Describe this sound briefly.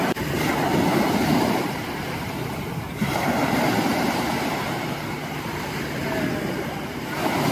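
Small waves breaking and washing up on a sandy shore, with wind on the microphone.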